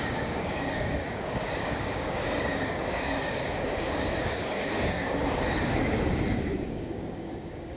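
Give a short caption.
LMS Stanier Black Five 4-6-0 steam locomotive 44871 and its train of coaches passing close by on the rails.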